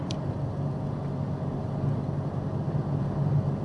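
Steady road and engine noise inside the cab of a vehicle cruising at highway speed, about 70 mph, with a low steady hum. A few short clicks just after the start.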